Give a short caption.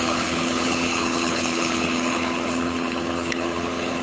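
Long-tail boat's open stern-mounted engine running steadily at speed.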